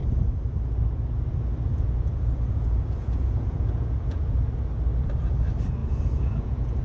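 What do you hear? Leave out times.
Rooftop air-conditioning unit's compressor running: a steady low hum and rumble.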